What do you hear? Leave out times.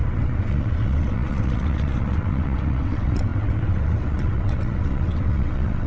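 Sumitomo SH300-5 excavator's Isuzu six-cylinder diesel engine idling steadily, heard from inside the operator's cab.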